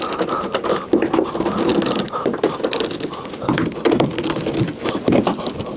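Hand screwdriver backing out the screws that hold an MDF spoilboard down on a CNC router's aluminium extrusion: quiet, irregular clicks and small scrapes of metal on metal and wood.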